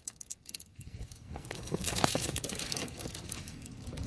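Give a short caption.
Handling noise as a phone camera is swung about.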